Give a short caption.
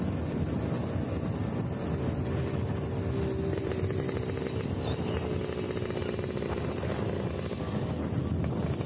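Motorcycle engine running while riding, its note rising and falling with speed, over heavy wind rush on the microphone.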